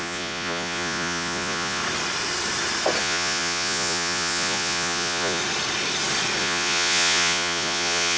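Sierra Railway No. 28, a Baldwin 2-8-0 steam locomotive, approaching with a freight train, its steam hissing steadily and growing a little louder near the end.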